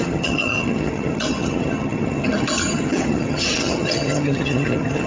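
Scattered light clinks and clicks of metal parts being handled, over a steady low hum, with a brief rushing noise about three and a half seconds in.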